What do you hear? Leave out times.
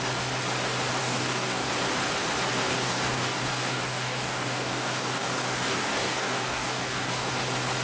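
W+D 410i envelope converting machine running in production: a steady rushing machine noise with a constant low hum underneath.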